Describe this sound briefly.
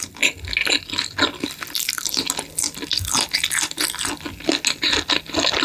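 Close-miked chewing and crunching of pizza, with wet mouth sounds, in runs of crackly bites broken by short pauses.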